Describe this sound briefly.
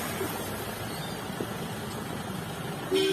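Road traffic wading through floodwater: a steady rush of engines and churned water.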